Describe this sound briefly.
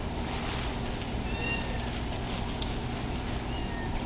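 Kitten mewing.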